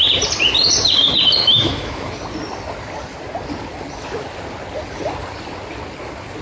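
A songbird singing a quick run of high chirps and short trills, which stops about two seconds in; after that only faint background noise.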